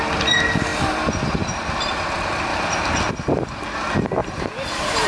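Mobile crane's diesel engine running steadily while it holds a fishing trawler in its slings, with a few brief low bumps a little past the middle.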